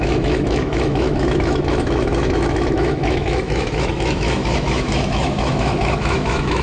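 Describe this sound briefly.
A 2019 C7 Corvette Z06's supercharged LT4 V8 idles steadily with a rapid, even pulse through its exhaust. The engine is freshly fitted with an aftermarket cam package and a larger blower, and is running on its first start while it is being tuned from a laptop.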